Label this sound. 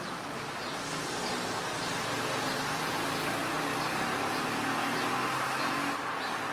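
water splashing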